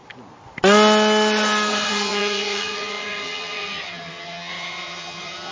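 Electric motor and propeller of a radio-controlled model plane running at high throttle: a loud whine that starts abruptly about half a second in and fades gradually, its pitch stepping down about two and a half seconds in and again near the end.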